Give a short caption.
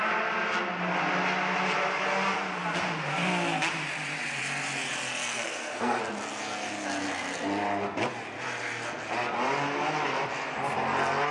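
Historic rally car engines, a Porsche 911 among them, revving hard as the cars pass. The pitch rises and drops again and again through gear changes.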